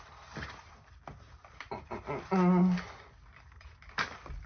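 A kayak seat frame with white PVC pipe risers being handled and turned over: scattered light plastic clicks and soft rustling, with a sharper click near the end. A brief voiced sound is heard about two and a half seconds in.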